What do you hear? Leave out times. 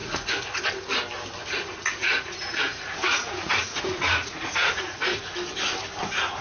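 A border collie panting during rough play, tugging at a cushion, with irregular short scuffs and rustles of bedding and cloth throughout.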